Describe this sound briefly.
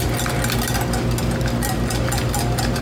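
Wire balloon whisk beating rapidly in a glass bowl, its wires ticking against the glass in a quick, steady run of light clicks as oil is whisked into egg yolk to emulsify it into mayonnaise.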